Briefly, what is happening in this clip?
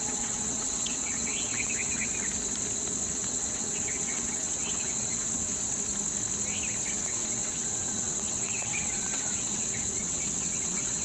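A steady, high-pitched drone of a chorus of insects, with scattered short chirps over it.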